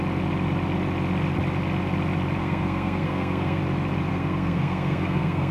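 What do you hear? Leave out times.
Bobcat 418 mini excavator's diesel engine running.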